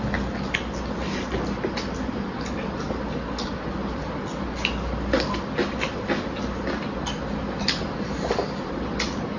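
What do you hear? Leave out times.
Eating sounds picked up close: fingers mixing rice and dal on the plates, chewing and lip smacks, heard as scattered small clicks and smacks over a steady hiss.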